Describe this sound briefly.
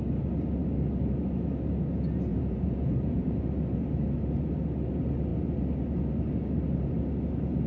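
Steady cabin noise of an Airbus A320 climbing out: engine noise and rushing air heard from a window seat inside the cabin, with a few faint clicks.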